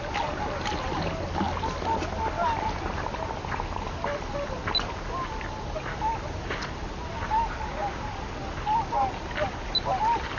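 A flock of waterfowl calling continually, many short overlapping calls, with scattered brief clicks.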